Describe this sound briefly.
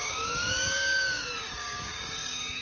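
Electric deep-drop fishing reel winding in a blueline tilefish. Its motor whine wavers up and down in pitch as it labours against the load, an effort that points to a decent-sized fish.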